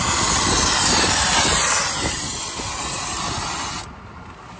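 Brazing torch flame hissing steadily while it heats a brazed copper joint to free it. The hiss cuts off sharply about three-quarters of the way in.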